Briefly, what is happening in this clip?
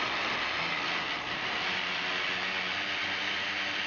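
Pedal-powered blender running, its base spun by friction against the bicycle's drive wheel as the blades chop fruit into a smoothie.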